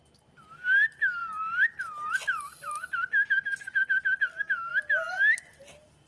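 A long run of quick, swooping whistled notes, about five a second and getting faster, ending on a rising note about five and a half seconds in. Shorter, lower chirps follow near the end.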